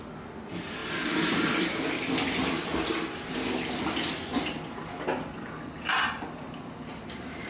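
Kitchen tap running into the sink while glasses are rinsed under it, with a few knocks of glass and dishes. The water stops about 4.5 s in, and a single sharp clink about 5.5 s in is the loudest sound.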